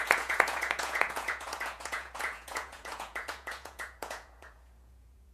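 Applause: a small group clapping, with the separate claps thinning and fading until they die away about four seconds in.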